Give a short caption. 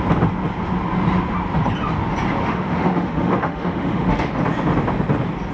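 Osaka Metro 31-series subway train running between stations, heard from on board: a steady hum from the drive with wheels clicking over rail joints now and then.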